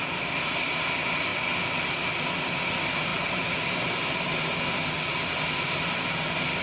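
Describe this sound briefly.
Airbus A320-family airliner's turbofan engines running at low taxi power as the jet rolls slowly onto its stand: a steady rushing sound with a thin high whistle, growing slightly louder as it comes nearer.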